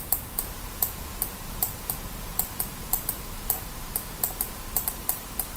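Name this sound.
computer keyboard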